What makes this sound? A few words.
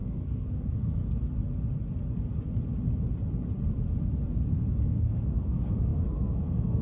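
train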